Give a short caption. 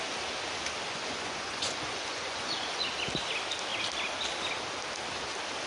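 Raw prawns sizzling in hot oil in a frying pan on a gas camp stove.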